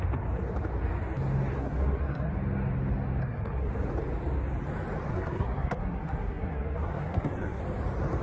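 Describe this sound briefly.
Skateboard with hard 92A urethane wheels rolling over concrete park surfaces.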